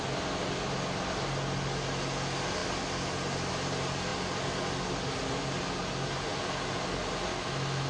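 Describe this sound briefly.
Slick 540 aerobatic monoplane's Lycoming six-cylinder engine and propeller, heard from inside the cockpit: a loud, steady drone with a low hum that swells and fades several times as the aircraft manoeuvres.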